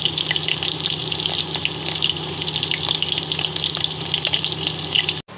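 Beef short ribs searing in hot fat in an enamelled cast-iron pot: a steady sizzle full of small crackles and spits, over a low steady hum. The sizzle cuts off suddenly about five and a half seconds in.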